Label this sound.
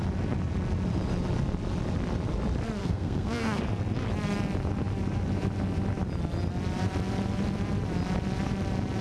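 drone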